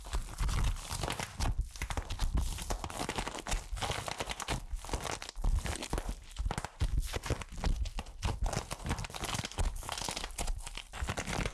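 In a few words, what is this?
plaster clay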